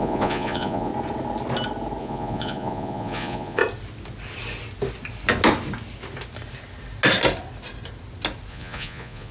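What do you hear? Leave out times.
Breville Dual Boiler espresso machine's pump running steadily while flushing water through the group head.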